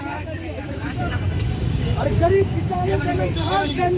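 Several men's voices talking and calling out over one another in a street crowd, over a steady low rumble of road traffic.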